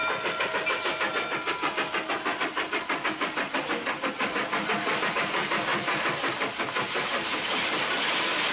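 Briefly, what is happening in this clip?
Steam train under way.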